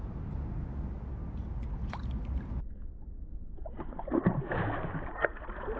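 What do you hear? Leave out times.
Hooked largemouth bass thrashing and splashing at the surface in the shallows as it fights on the line.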